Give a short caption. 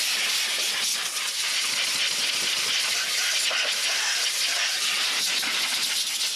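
Compressed-air blow gun hissing loudly as it blasts built-up debris off a VW VR6 valve cover and blows oil out of the spark plug tubes.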